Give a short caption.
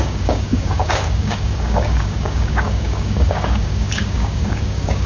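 Close-miked eating of noodles: strands sucked in off a fork and chewed.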